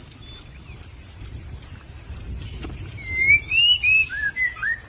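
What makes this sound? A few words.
goslings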